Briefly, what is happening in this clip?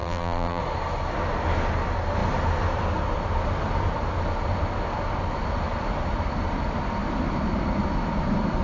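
Running noise heard inside a Kyoto Municipal Subway Tozai Line 50 series car as it takes a curve, with steady tones over the rumble of the wheels on the rails: the wheel flanges rubbing the rail on the curve.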